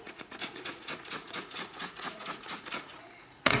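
Spray bottle misting 91 percent rubbing alcohol over the top of a fresh cold-process soap loaf in quick repeated spritzes, about three or four a second, stopping about three seconds in; the alcohol spritz is the final step to keep soda ash from forming.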